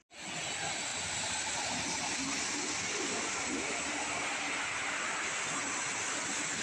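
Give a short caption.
Floodwater rushing across a flooded road.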